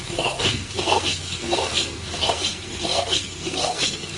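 Steel ladle scraping and tossing egg fried rice around an iron wok, in a steady rhythm of about two strokes a second, over a steady low hum.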